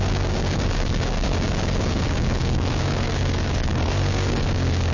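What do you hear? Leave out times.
Motorcycle engine running at speed on a track, heard through an onboard camera's microphone and buried in loud, steady wind rush. The sound is near full level and distorted.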